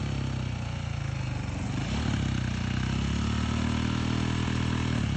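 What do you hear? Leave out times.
Enduro motorcycle engine revved hard again and again, its pitch rising and falling in repeated bursts.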